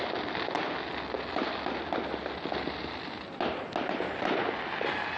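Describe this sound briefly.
Fireworks display going off.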